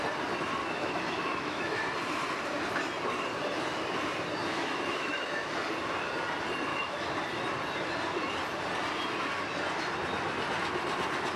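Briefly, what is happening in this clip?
Double-stack intermodal freight cars rolling past: a steady noise of steel wheels on rail, with occasional clicks over the rail joints and thin, high wheel-squeal tones.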